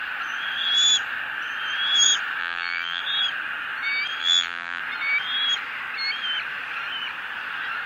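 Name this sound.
eaglet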